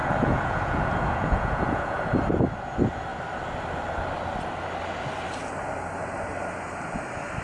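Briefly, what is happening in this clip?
Passenger train rolling away on the rails, its rumble fading steadily as it recedes.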